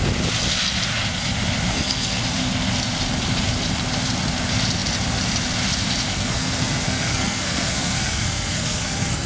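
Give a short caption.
Heavy farm machinery running steadily: a John Deere 9880i STS combine harvesting corn, with its engine and threshing machinery giving a continuous hum.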